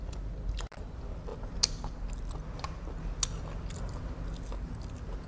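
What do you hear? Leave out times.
Close-miked chewing of noodles and seafood.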